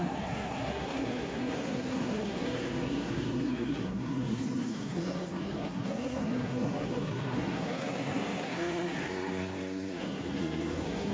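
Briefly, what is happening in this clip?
Several racing motorcycle engines running hard as the bikes pass in a group, their notes overlapping and stepping up and down in pitch as they rev, shift gears and brake into a corner.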